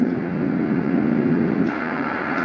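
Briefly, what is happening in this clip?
A sleep sound machine's small speaker plays recorded fan noise while its fan tracks are being stepped through.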